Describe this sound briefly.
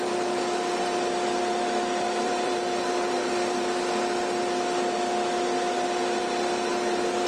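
A WO-1325 ATC CNC router's 5.5 kW water-cooled spindle running at 15000 RPM with a steady whine while an end mill cuts MDF, over the steady rush of dust extraction through the spindle's dust shoe.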